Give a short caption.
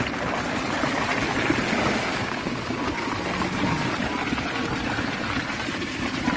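Water gushing from a pipe outlet and splashing onto a stretched mesh net in a steady rush.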